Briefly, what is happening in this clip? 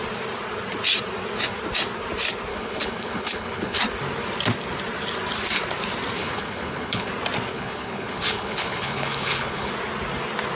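Honey bee colony humming steadily.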